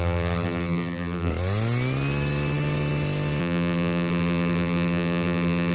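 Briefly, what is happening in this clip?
Saika GZ33VIP 33cc two-stroke brush cutter engine just started and idling.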